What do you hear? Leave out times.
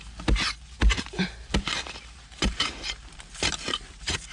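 A digging tool jabbing and scraping into dry, gravelly soil at a burrow's mouth: an irregular run of sharp knocks and scrapes.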